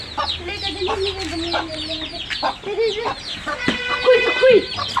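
Young chicks peeping constantly in quick, high, falling cheeps, with a mother hen clucking low among them. About four seconds in the hen gives a louder, drawn-out call.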